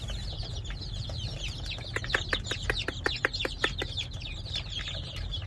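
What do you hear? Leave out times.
A large brood of young chicks peeping nonstop, their many high chirps overlapping.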